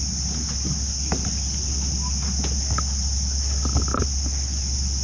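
Steady, high-pitched chorus of insects buzzing without a break, with a few faint clicks and one sharper click about three and a half seconds in.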